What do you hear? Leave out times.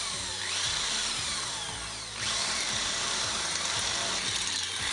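Electric drill with a twist bit boring into a steel angle clamped in a vise.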